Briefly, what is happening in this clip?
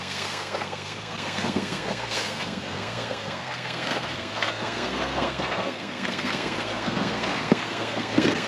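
Ford Bronco's engine working up a steep rutted dirt climb, its pitch rising and falling with the throttle. Tyres crunch and knock over rocks. It grows louder as the truck comes up close.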